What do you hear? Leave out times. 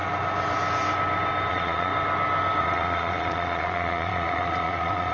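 HO scale model freight cars rolling past on the layout's track.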